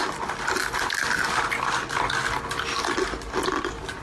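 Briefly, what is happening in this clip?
Close-up crunching and chewing of spicy rolled chips, a run of irregular crisp crackles and clicks.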